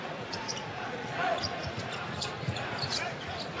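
A basketball being dribbled on a hardwood arena court, with a few short, sharp bounces over the steady murmur of the crowd.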